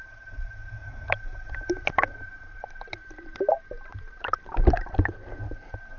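River water gurgling and sloshing around a camera held at the water surface, with many sharp clicks and knocks, loudest about four and a half seconds in. A faint steady high tone runs underneath.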